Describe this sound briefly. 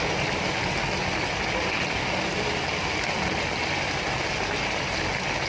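Squid simmering in its juices in a wok, the liquid bubbling and hissing steadily with a few faint pops.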